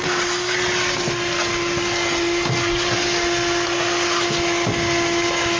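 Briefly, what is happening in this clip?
Small wet/dry shop vacuum running steadily, its hose nozzle sucking dirt off the boat's floor, with a few sharp clicks of grit going up the hose.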